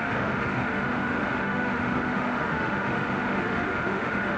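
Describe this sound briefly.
Micro-hydro plant's water turbine and generator running steadily: a loud, even machine hum with a steady high whine over it.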